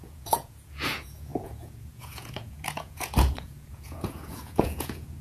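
Handling noise from a small scooter wheel with a rubber tyre: scattered clicks and crunching rubs, with a dull thump about three seconds in as the wheel is set down on the carpet.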